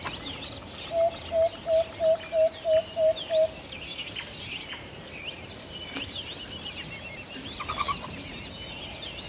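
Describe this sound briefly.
Forest bird chorus: many small birds chirping and twittering throughout.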